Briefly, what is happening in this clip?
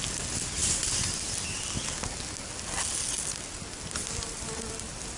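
Pork ribs on metal skewers sizzling over campfire embers.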